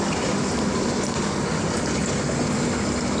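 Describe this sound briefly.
Aquarium water circulation.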